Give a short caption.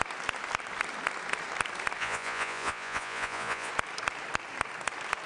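Audience applauding.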